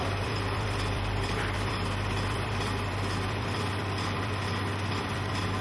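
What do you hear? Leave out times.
Film-handling machinery running steadily: a strong, even low electric hum with a constant mechanical whir over it, no change in speed or pitch.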